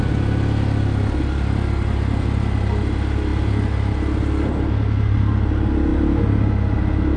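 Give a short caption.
CF Moto 450 ATV engine running steadily under load on an uphill dirt track, with small rises and dips in pace but no sharp revving.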